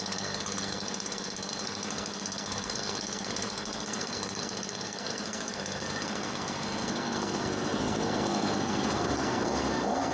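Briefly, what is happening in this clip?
Vito VIR43E 43 cc two-stroke brush cutter engine idling steadily just after starting.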